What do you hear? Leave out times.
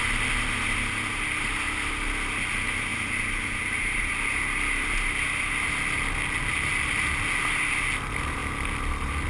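Suzuki DR-Z400S single-cylinder four-stroke engine running steadily while riding, with wind noise on the microphone.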